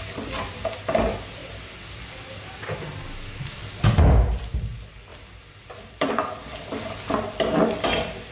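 Cashews and raisins sizzling in hot oil in a nonstick frying pan while a steel spatula stirs and scrapes them. About four seconds in there is a loud knock as the spatula is set down in the pan, then the stirring starts again about two seconds later.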